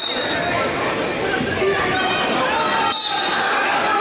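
Spectators in a gym shouting and talking. A short, high referee's whistle blast sounds just as it begins, and another comes about three seconds in.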